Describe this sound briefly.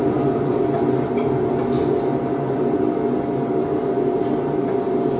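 Beko WDC7523002W washer-dryer in its drying cycle: the drum turning and the drying fan and motor running as a steady hum with a constant thin whine.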